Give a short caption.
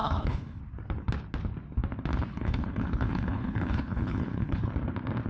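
Aerial fireworks display.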